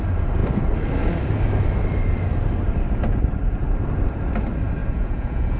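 Kawasaki Ninja 500's parallel-twin engine running steadily while riding, with a heavy, steady rush of wind noise on the helmet microphone.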